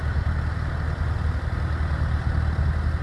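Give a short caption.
A 2012 New Holland T6040 tractor's four-cylinder diesel engine running steadily as it pulls a two-furrow mounted plough through the soil. The low engine hum grows slowly louder.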